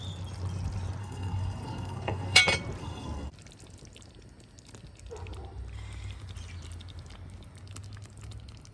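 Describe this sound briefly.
Thick tomato and groundnut stew bubbling in an enamelled cast-iron pot, soft popping and gurgling.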